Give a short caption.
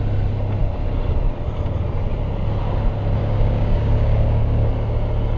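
Motorcycle engine running at road speed under wind and road noise on a rider's microphone.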